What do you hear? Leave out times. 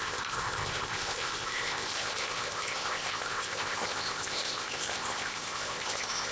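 Steady rush of flowing stream water.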